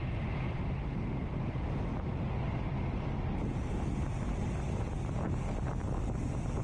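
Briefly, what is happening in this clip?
Steady rush of wind over the microphone on a road bicycle descending at speed.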